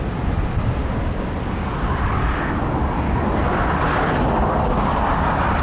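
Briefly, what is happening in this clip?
Road traffic with low wind rumble on the microphone.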